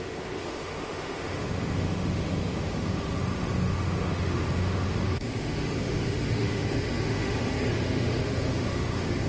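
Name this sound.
engine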